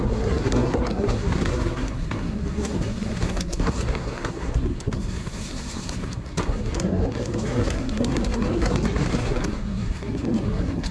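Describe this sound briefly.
GT Force Pro mountain bike riding down a dirt singletrack: tyres rolling over dirt and dry leaves, with frequent knocks and rattles from the bike over bumps. Wind buffets the microphone throughout.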